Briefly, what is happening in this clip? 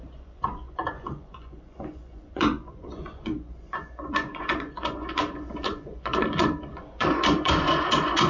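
Steel parts of a Birchwood Casey clay pigeon launcher clicking and clanking as the throwing arm and spring mechanism are handled during assembly.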